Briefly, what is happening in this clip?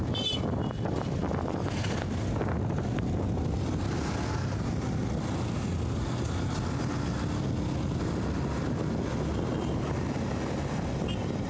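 Steady engine and road noise from riding a motorbike through light traffic, a continuous rumble with no sharp events.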